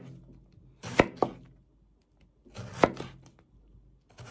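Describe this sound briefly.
Kitchen knife cutting banana blossom on a wooden cutting board.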